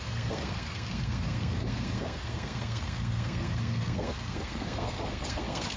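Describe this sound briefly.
Avro Lancaster bomber's Rolls-Royce Merlin V12 piston engines running at idle, a steady low drone.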